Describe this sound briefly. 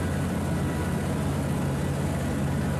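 Rice combine harvester running steadily under load, its engine and threshing machinery working as it crawls through a muddy paddy cutting lodged, typhoon-flattened rice.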